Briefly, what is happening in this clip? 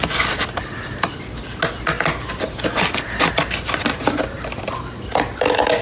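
Scissors snipping through paper and card packaging, with scattered crisp clicks and paper rustles.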